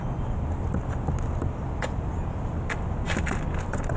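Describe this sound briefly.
A crow's beak pecking at feed in a plastic dish.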